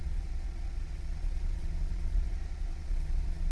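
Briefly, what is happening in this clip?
Nissan Grand Livina's four-cylinder petrol engine idling steadily at a raised cold-start idle, heard from inside the cabin.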